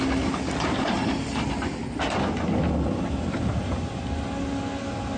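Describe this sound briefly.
JCB tracked excavator's diesel engine running steadily under hydraulic load, while its bucket teeth scrape and knock against dry soil and broken stone on the slope.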